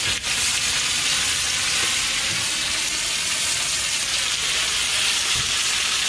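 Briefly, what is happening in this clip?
Pieces of blood sausage sizzling steadily as they are stir-fried in a large wok.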